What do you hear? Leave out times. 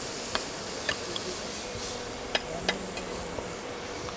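Chopped green chillies, garlic and cumin sizzling in oil on a hot tawa, with scattered sharp clicks of a steel spoon scraping and tapping the pan as they are stirred and pressed for chilli thecha.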